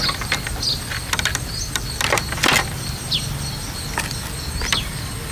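Cycle rickshaw pulling up and stopping, making scattered light clicks and knocks, with one sharper knock about two and a half seconds in. Faint bird chirps sound now and then.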